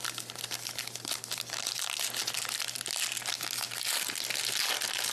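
A 2011 Donruss Elite football card pack being torn open, its foil wrapper crinkling and crackling in a dense run of small snaps that gets louder from about two seconds in.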